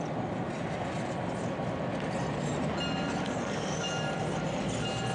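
Diesel switcher locomotive running steadily as it rolls along the track, its engine drone and wheel noise continuous. From about halfway through, a high ringing tone sounds in repeated short strikes.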